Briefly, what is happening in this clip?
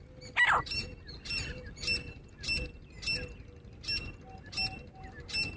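Grey francolin calling.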